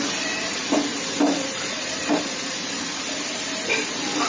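Chopped onions sizzling steadily in a little oil in a steel kadai, with a few short soft knocks scattered through.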